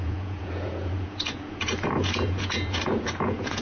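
Steel bolts clicking and clinking against metal as they are handled and threaded into nuts welded onto a homemade steel lathe steady rest. A quick, irregular run of sharp metallic clicks starts about one and a half seconds in.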